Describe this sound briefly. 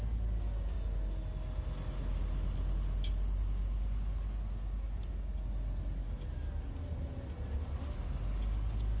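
Scania N270UB OmniCity bus heard from inside the saloon while under way: its five-cylinder diesel and drivetrain give a deep steady rumble over road noise, with a fainter whine that rises and falls as the bus speeds up and slows. A couple of brief rattles come from the body.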